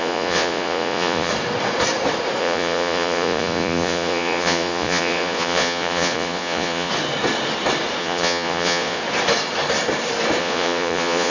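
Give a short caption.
Class 390 Pendolino electric train rolling past along the platform, its running noise building up.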